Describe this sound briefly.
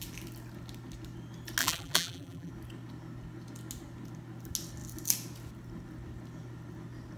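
Snow crab leg shells cut with kitchen shears and cracked apart by hand: scattered sharp snips and cracks.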